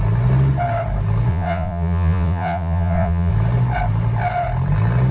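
Heavily loaded six-wheel dump truck's diesel engine revving in rhythmic pulses, a little more than once a second, as it tries to drive its rear wheels out of wet mud. Each pulse carries a short squealing chirp as the wheels spin without grip.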